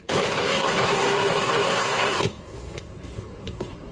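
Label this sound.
blender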